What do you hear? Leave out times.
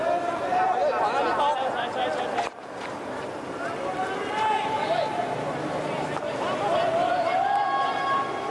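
Many overlapping voices shouting and chattering throughout, the sound of spectators and players calling out.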